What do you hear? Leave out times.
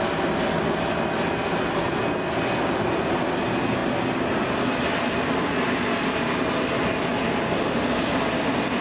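Liebherr R 974 B hydraulic excavator at work.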